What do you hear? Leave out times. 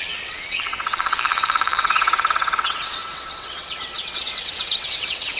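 Songbirds singing in a dense chorus of high chirps and trills.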